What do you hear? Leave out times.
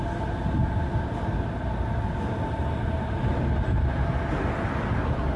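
Suspended monorail train running.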